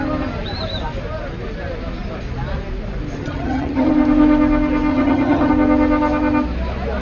Nairobi Central, Nairobi, Kenya - Traders and Matatus...
A busy market street in the inner city; many wholesalers shops where street traders buy their goods; long lines of Matatu’s waiting and “hunting” for customers….